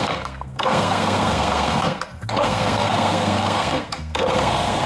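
Food processor pulsing cauliflower into a fine, rice-like crumb: the motor and blade run in bursts of a second or so, with brief stops between them, about four times.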